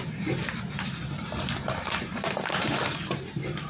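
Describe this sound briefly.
A spoon scrapes and taps through rice in a paper food wrapping while the paper crinkles.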